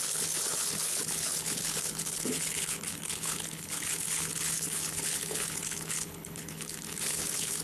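Plastic piping bag crinkling and rustling as it is handled and filled with thick coffee topping batter off a silicone spatula, a dense irregular crackle throughout.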